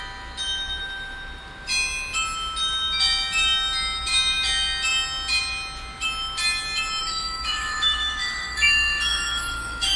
cologne, glockengasse, 4711 gebäude, glockenspiel
traditionelles glockenspiel und verkehrsgeräusche am 4711 gebäude, früher nachmittag
soundmap köln/ nrw
project: social ambiences/ listen to the people - in & outdoor nearfield recordings